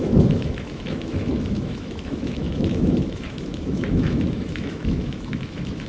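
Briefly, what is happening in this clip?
Steady rain falling with rolling thunder.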